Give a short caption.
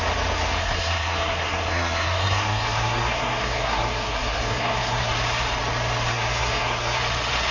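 Handheld gas torch burning with a steady hiss over a low rumble, its flame playing on a steel knife blade to temper the spine while the edge is kept cool in a wet rag.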